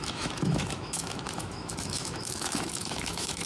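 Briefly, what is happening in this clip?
Thin plastic packaging pouch being cut with a knife and torn open by hand, crinkling and rustling with irregular sharp crackles.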